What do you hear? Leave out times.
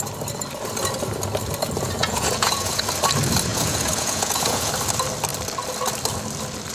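Sand and earth pouring down in a collapse.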